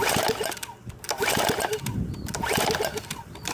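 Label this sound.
pull starter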